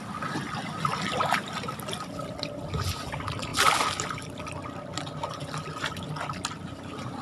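Shallow lake water sloshing and splashing around a person wading, with several short splashes; the loudest comes about four seconds in.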